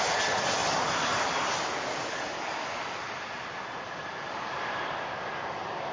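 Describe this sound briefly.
Boeing 737-400 airliner's jet engines on a landing approach.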